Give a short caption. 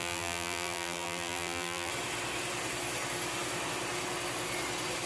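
Sawmill band saw running steadily while cutting along a long, dry hardwood beam.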